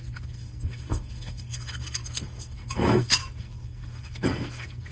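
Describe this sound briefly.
Slime being stirred and kneaded by hand in a bowl: scattered scraping and sticky clicking noises, with a few louder brief squishes, over a steady low hum.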